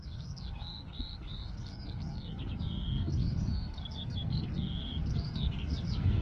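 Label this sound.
birds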